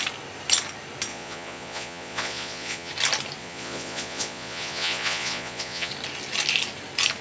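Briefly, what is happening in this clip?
Boiled asari clams ladled out of a pot of boiling water into a plastic colander.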